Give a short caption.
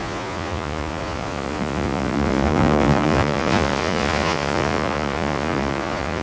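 Ocean surf.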